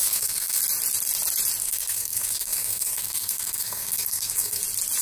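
Corn dosa batter sizzling on a hot cast-iron tawa: a steady hiss with many small crackling pops.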